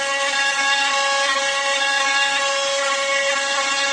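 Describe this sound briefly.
CNC router spindle running steadily with its bit milling into a wooden chopping board: a steady whine over the noisy hiss of the cut.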